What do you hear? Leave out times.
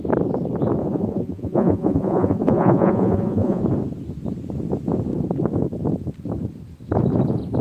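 Wind buffeting the microphone.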